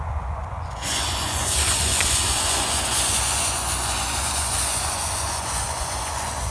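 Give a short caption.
Dextrin Thunder Master 2 Spanish match cracker's fuse burning with a loud, steady hiss as it throws sparks.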